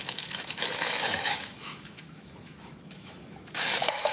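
Plastic bags crinkling and rustling as food is handled, in crackly bouts, with a louder bout near the end.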